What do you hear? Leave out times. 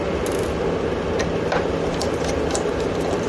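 Small, sparse clicks and taps of a precision screwdriver working the screws inside an opened smartphone.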